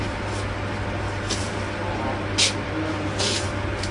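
Fabric rustling and swishing in a few short bursts as clothes are folded and handled, the loudest about two and a half seconds in, over a steady low hum.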